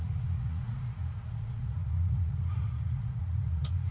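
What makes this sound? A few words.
hum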